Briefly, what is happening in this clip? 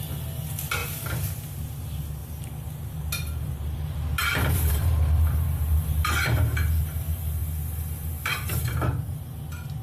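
Metal slotted spatula scraping and knocking against a nonstick frying pan as charred tomatoes, onion and garlic are lifted out, with scattered clinks of utensils and dishes.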